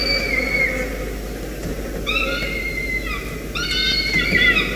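Peregrine falcon chick begging for food: high calls, many falling in pitch, in short runs with pauses of about a second between them.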